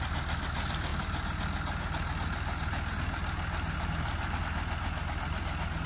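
Farm tractor's diesel engine running steadily, driving a toka chaff cutter through its PTO shaft, with a continuous hiss from the cutter over the engine's even pulse.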